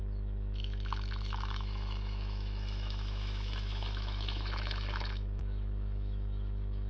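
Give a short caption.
A loud, steady low hum throughout.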